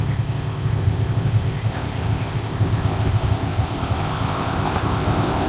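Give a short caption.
Steady high-pitched drone of insects in the forest.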